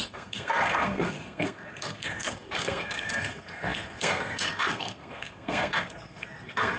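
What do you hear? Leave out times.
Two people eating biryani by hand from metal plates.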